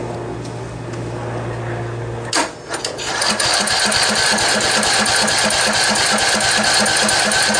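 Electric starter cranking a Briggs & Stratton Intek 18.5 hp single-cylinder OHV riding-mower engine, starting with a click about two and a half seconds in. A steady starter whine comes with an even chug of about four compression strokes a second, and the engine does not fire. It is being turned over so the fuel pump can refill the emptied carburetor.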